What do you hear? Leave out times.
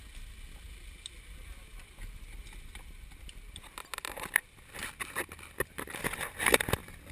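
Wind rumble on a bicycle-mounted action camera's microphone while riding.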